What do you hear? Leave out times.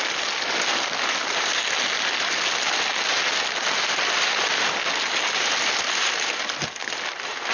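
Plastic tarp crinkling and rustling in irregular swells as it is pulled out and handled.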